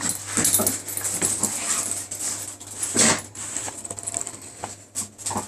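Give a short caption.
A Kerry blue terrier and a chihuahua play-fighting on a tiled floor: scuffling with many short clicks.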